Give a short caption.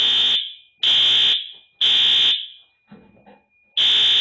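Fire alarm horns sounding the temporal-three evacuation pattern.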